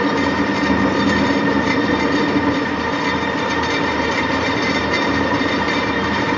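Steady mechanical drone with a constant hum, from a cable road ferry's engine running during the crossing.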